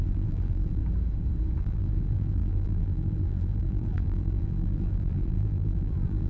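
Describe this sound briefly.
Cabin noise inside a Boeing 787-10 at takeoff: a steady, deep rumble of its Rolls-Royce Trent 1000 engines and airflow, with a constant low hum underneath.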